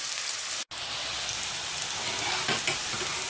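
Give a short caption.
Small meatballs and onions sizzling as they fry in oil in a pan, with a wooden spoon stirring and knocking against the pan.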